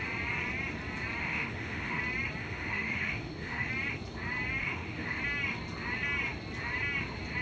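Frogs calling loudly: a steady run of short, wavering calls, about one every three-quarters of a second.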